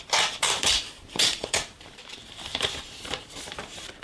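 Paper envelope being torn open and handled: about five short, sharp rips in the first two seconds, then softer paper rustling.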